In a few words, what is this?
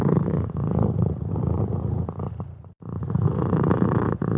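cat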